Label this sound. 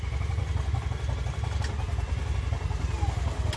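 UTV engine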